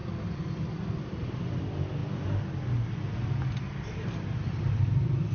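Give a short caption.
Steady low background rumble, with a few faint clicks of a butcher's knife cutting around a beef shank on a wooden chopping block.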